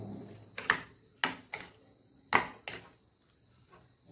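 A metal spoon knocking and scraping against a bowl while tossing raw chicken pieces in a wet marinade, with several sharp clinks over about two seconds.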